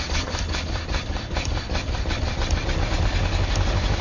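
Ford V8 engine of an Asplundh wood chipper running steadily at idle on a newly fitted carburetor.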